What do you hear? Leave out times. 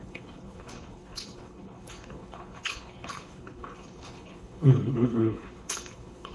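Close-up mouth sounds of a person eating baked chicken drumsticks: quiet chewing, biting and wet lip smacks as meat is pulled off the bone, with many small scattered clicks.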